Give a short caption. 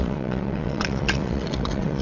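Cardboard hang tags on a plush toy clicking and rustling as fingers flip through them: a string of sharp little ticks over a steady low background hum.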